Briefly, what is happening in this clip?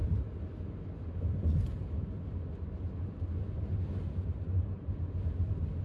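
Steady low rumble of road and engine noise inside the cabin of a 2018 Dodge Grand Caravan minivan cruising on a highway.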